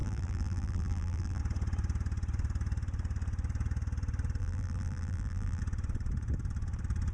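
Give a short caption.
1990 Honda Gold Wing GL1500's flat-six engine idling steadily, exhausting through aftermarket Harley-Davidson mufflers.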